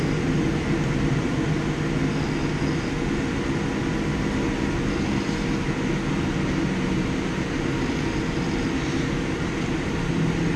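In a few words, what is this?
airliner cabin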